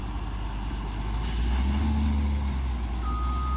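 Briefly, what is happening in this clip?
Cat 966L wheel loader's diesel engine running and revving as it works.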